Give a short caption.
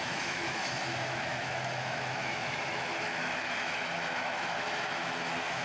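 ATR 72-600's twin turboprop engines running at taxi power: a steady engine hiss and whine over a low propeller drone.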